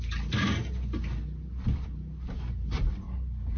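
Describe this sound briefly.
Scattered knocks, clicks and shuffles of a person moving about a small wooden-floored room and handling gear, with one sharp knock.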